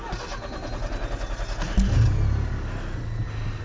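A VW Golf GTI Mk7's 2.0 TSI four-cylinder turbo petrol engine cranking on the starter for about two seconds, then catching and running steadily at idle. This is the first start after the in-tank low-pressure fuel pump was replaced.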